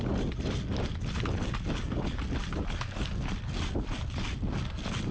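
A person running over dry leaf litter and twigs, footsteps crunching in a quick, steady rhythm. Heavy low rumble from movement buffeting the microphone.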